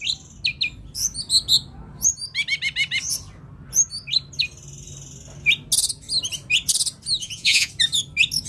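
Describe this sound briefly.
Long-tailed shrike singing loudly.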